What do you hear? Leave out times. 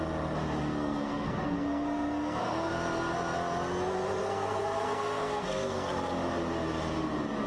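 Race car's engine heard from inside the cockpit, running hard on the oval.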